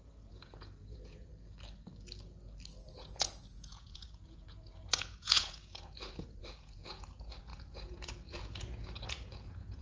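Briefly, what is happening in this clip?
A person chewing and biting mouthfuls of chapati and fish curry close to the microphone, with wet chewing and a few sharp crunches.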